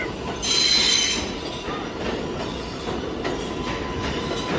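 New York City subway train on the IRT Lexington Avenue line running through the station, a steady rumble of wheels on rail with a brief high-pitched wheel squeal about a second in.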